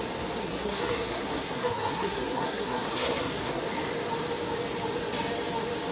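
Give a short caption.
Woodway slat-belt treadmill running at speed under a runner's strides: a steady mechanical rumble with a constant hum from the machine.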